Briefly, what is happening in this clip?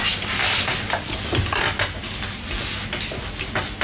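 Light clatter of crockery bowls being handled, with scattered soft knocks and shuffling as people move about a small room.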